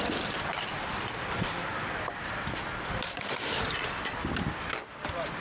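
Stunt scooter wheels rolling on skatepark concrete, with a string of sharp clacks and knocks from the wheels and deck. The loudest clack comes about four and a half seconds in.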